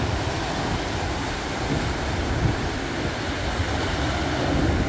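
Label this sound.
wind and surf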